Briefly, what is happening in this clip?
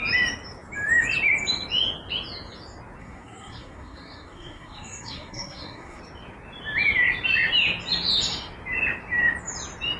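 Songbirds chirping and singing in three bouts of quick, high calls, over a steady hiss of flowing river water.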